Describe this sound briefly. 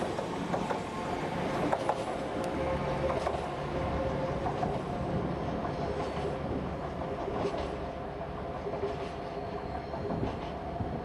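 A diesel train running at a station with a steady engine note.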